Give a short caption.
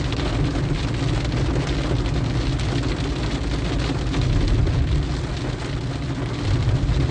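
Rain falling on a car's roof and windshield, heard from inside the moving car, over a steady low rumble of engine and wet tyres. A few short knocks stand out.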